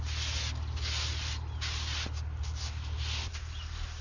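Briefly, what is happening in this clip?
Gloved hands rubbing and smoothing a lime-cement render onto a concrete-block plinth: a run of rough scraping, hissing strokes, over a steady low rumble.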